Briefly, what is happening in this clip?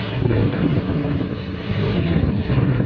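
Wind rushing over the microphone of a moving motorcycle, with the steady hum of a Honda XRM 125's single-cylinder four-stroke engine underneath as it cruises along.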